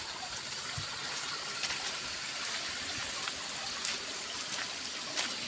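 Footsteps on a gravelly dirt track at a walking pace, sharp crunches about every half second to a second, over a faint steady hiss.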